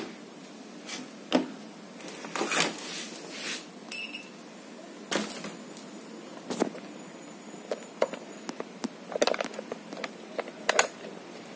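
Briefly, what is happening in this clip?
Scattered plastic clicks and knocks from hands handling a small set-top box, its cable plugs and a TV remote.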